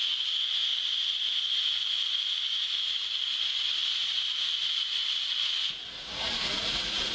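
Steam locomotive hissing steadily with escaping steam, a loud high hiss that drops out for a moment about five and a half seconds in and then comes back with a low rumble under it.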